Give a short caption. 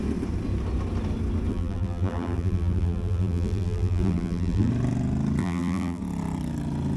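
ATV (quad bike) engines running.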